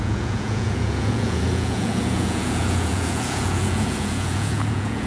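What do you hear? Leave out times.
DB Class 425 electric multiple unit pulling away.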